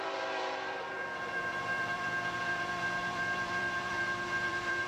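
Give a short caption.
CN freight train's GE ET44AC lead locomotive sounding its horn as the train approaches and passes.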